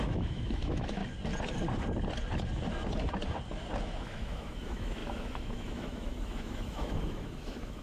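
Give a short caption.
Cannondale Scalpel full-suspension mountain bike descending a dirt trail: steady wind buffeting on the microphone and tyres rolling over dirt, with many sharp clicks and knocks of the bike rattling over bumps.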